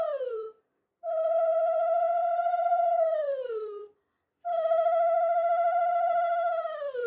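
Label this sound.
conch shell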